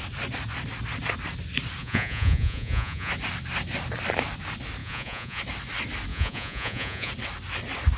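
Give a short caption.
Microfiber towel rubbed quickly back and forth by hand over a car's painted roof, buffing polish into weathered, dull paint.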